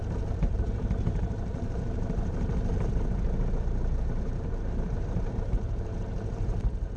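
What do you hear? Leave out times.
Grumman Tiger's 180 hp four-cylinder Lycoming piston engine and propeller running steadily at low power during the landing rollout and taxi, heard from inside the cockpit.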